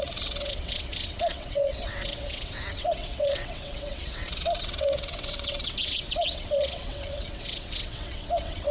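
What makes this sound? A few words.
cuckoo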